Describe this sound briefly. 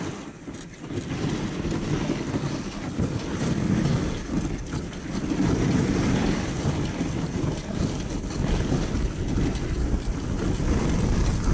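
Wind buffeting the microphone on a moving dog sled pulled over snow by a husky team.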